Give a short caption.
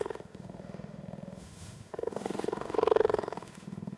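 Cheetah purring while its head is stroked.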